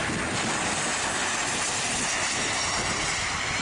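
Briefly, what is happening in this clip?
Boeing 737 airliner's twin jet engines on landing.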